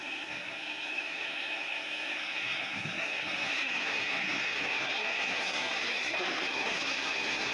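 Boeing 767 freighter's twin jet engines at takeoff thrust: a rushing jet noise with a steady high whine, growing louder as the plane lifts off and climbs past, then fading near the end.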